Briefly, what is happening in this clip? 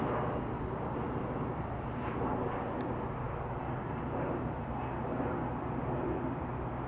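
A Boeing 737-800's CFM56-7B jet engines run with a high whine as the airliner moves past at close range.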